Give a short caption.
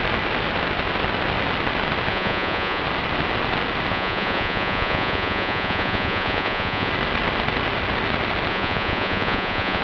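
Steady static hiss with a faint high-pitched whine: the empty audio channel of an analog FPV video link, with no engine or other sound on it.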